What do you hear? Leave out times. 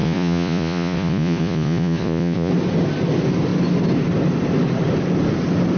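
Märklin H0 model trains rolling on metal M-track.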